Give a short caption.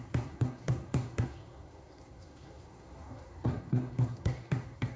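A kitchen knife striking lemongrass stalks on a wooden cutting board.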